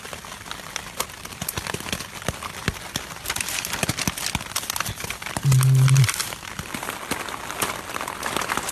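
Small camping gear being handled: a scatter of light clicks and taps from a small metal travel chess tin and other items, with plastic wrappers crinkling. About halfway through a short low hum lasts about half a second and is the loudest sound.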